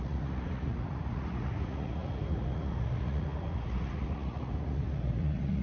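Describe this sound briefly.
Steady low rumble of motor vehicles running, with a faint steady hum over it.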